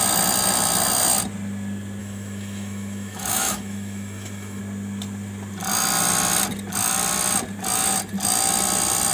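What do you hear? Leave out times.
Juki 4-thread industrial overlock machine (serger) running at speed as it stitches a test seam on knit fabric.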